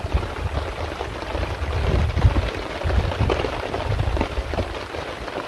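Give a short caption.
Heavy rain falling steadily on a tarp shelter.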